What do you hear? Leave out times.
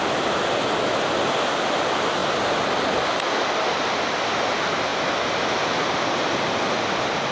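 Steady rush of a fast, rocky river flowing below, loud and unbroken.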